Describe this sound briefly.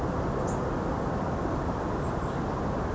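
Steady low outdoor background rumble and hiss.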